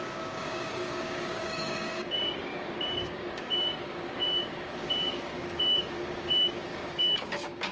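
A powered pallet stacker's electric lift motor whines steadily for about two seconds as it raises a pallet-loaded welder-generator. Then its warning beeper sounds eight evenly spaced high beeps, about two-thirds of a second apart, over a steady low hum. A few sharp clunks come near the end as the pallet is set down.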